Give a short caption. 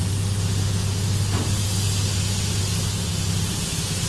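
Paint spray booth running: a steady airy hiss over a low hum, with a few brief knocks.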